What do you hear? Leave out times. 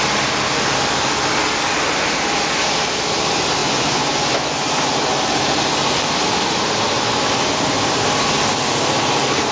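Steady, loud running noise of a glass-bottle beer filling line: conveyors and filling machinery, with a few faint steady tones under the din.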